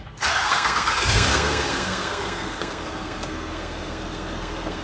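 2007 Honda Odyssey's V6 engine starting: it catches suddenly about half a second in, runs loudest for about a second, then settles to a steady idle.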